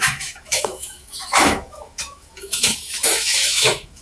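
Floor cloth rubbed by hand into a floor corner, a few short wiping strokes with a small click about a second in, the longest stroke near the end.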